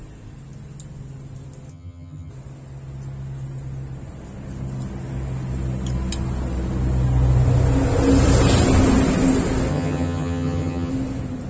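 A motor vehicle passing by: its engine grows slowly louder to a peak about seven and a half to eight and a half seconds in, then fades away.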